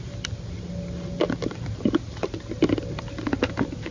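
A puppy licking and biting inside a plastic peanut butter jar: irregular wet smacks and clicks of tongue and teeth against the plastic.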